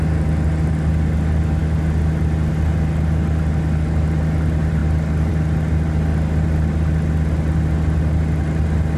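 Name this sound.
aircraft engine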